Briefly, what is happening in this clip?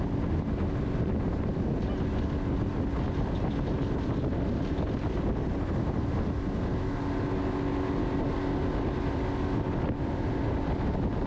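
A boat's outboard motor running steadily underway, with wind buffeting the microphone.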